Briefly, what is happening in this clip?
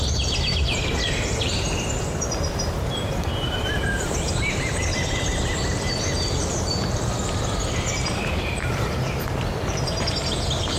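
Several songbirds singing and calling in chirps, whistled slides and rapid trills.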